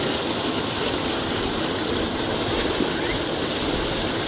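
Water from a tubewell outlet gushing into a concrete basin and churning around people standing in it: a steady, even rush with splashing.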